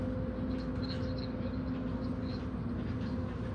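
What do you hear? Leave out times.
Inside an MTR Tung Chung Line A-train carriage: the steady rumble of the train.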